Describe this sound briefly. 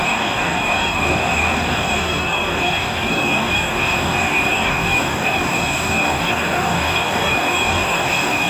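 Cast stretch film production line running: steady, loud machinery noise from its motors and drives, with constant high-pitched whines over it.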